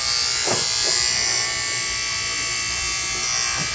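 Cordless electric hair trimmer buzzing faintly and steadily as it shapes up the edges of a man's beard, with a few light knocks as it touches the face.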